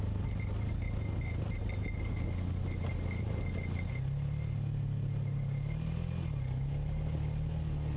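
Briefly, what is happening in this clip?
Off-road vehicle's engine running while driving a rough trail.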